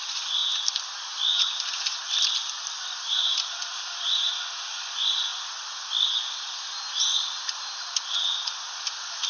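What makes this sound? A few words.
bird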